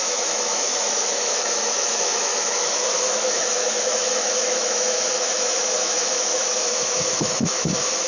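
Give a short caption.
Hand-held hair dryer blowing with a steady hiss and hum.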